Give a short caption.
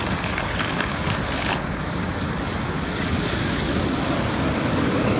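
Camp stove burning steadily under a pot of water at a rolling boil, a low even roar.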